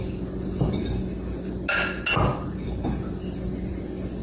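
Kitchen dishes and utensils clinking and knocking: a few light clicks, then two louder clinks close together about one and a half seconds in.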